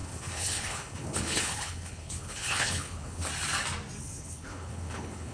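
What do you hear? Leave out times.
A hand-held sponge pad is scrubbed in repeated swishing strokes across glazed ceramic wall tiles, wiping grout haze off the tile faces after grouting.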